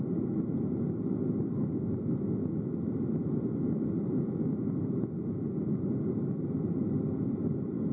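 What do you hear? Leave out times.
Steady cabin drone of a jet airliner climbing after take-off, heard from inside at a window seat: engine and airflow noise as an even low rumble.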